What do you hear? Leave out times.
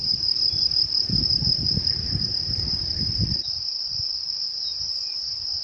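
Crickets chirping in a steady, high-pitched pulsing trill throughout.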